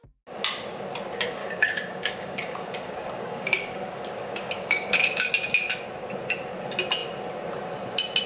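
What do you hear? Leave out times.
A metal spoon scraping and tapping against the inside of an Alfredo sauce jar and the rim of an enamelled cast-iron pot as thick sauce is spooned out, coming in clusters of quick clinks, over a steady low hum.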